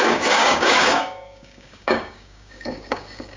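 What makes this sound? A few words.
hand saw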